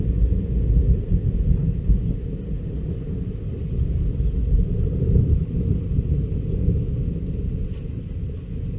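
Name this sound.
thunder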